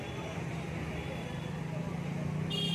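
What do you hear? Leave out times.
Street traffic noise with a vehicle's engine rumble swelling and passing, and a vehicle horn: a short toot.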